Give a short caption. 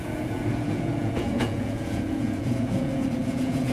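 Hankyu 6300 series electric train running, heard from inside the car: a steady rumble with irregular clicks of the wheels over rail joints.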